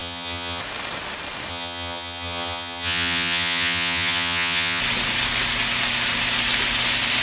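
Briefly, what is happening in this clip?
Cubes of extra-firm tofu sizzling as they fry in a frying pan.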